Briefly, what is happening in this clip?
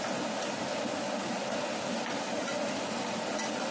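Wooden spatula stirring tomato chunks in a ceramic-coated saucepan, with irregular taps and scrapes against the pot, over a steady hiss.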